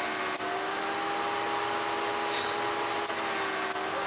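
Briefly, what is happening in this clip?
A homemade 12 V-to-5000 W fish-stunning inverter running under a load of incandescent bulbs: a steady electrical hum with a few clear tones, broken by several short, sharp clicks.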